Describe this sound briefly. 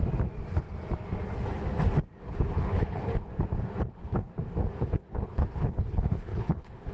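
MDmot 3017 diesel railcar running along the track, heard on board.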